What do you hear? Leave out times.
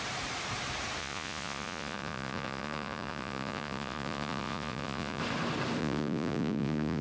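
Pickup truck carrying a truck camper driving on a gravel forest road.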